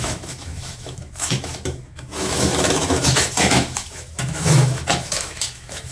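A cardboard box being opened by hand: a knife slits packing tape, then the cardboard flaps are pulled apart with scraping, rustling and several short sharp knocks.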